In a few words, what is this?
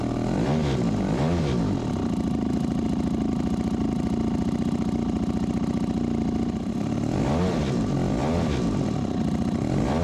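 model airplane engine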